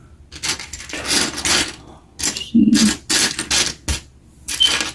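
Small plastic building bricks clattering and rattling against each other as a hand rummages through a loose pile of them, in a string of short bursts.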